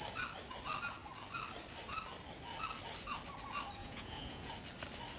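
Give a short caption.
Indian palm squirrel giving its repeated sharp, high-pitched chirping call.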